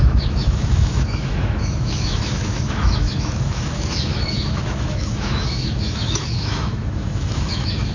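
Dry, gritty sand and fine gravel being scooped by hand and poured back onto a pile: a rushing, pattering hiss of falling grains that swells and fades with each pour, with soft crunching as the hands dig in.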